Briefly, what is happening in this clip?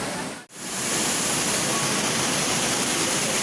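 Eaton Canyon Falls rushing, a steady loud roar of falling water.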